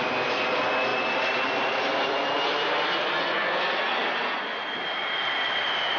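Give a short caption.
A jet airliner passing low overhead: loud, steady engine noise with a high fan whine that drifts slowly in pitch.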